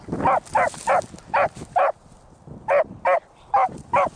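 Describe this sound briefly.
A beagle baying on a rabbit's scent trail.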